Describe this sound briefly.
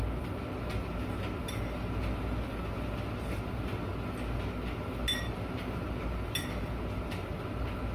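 A spoon clinking against a porcelain soup bowl several times, each tap ringing briefly, over a steady low hum.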